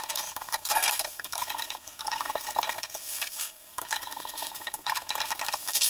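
Flathead screwdriver working the screws of a plastic switch cover plate: irregular small metallic clicks and scrapes as the plate is screwed down.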